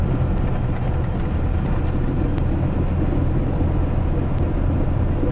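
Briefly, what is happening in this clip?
A Mack Granite snowplow truck plowing at speed. For the first part, snow and wind rush loudly past a microphone mounted outside beside the plow, with scattered ticks.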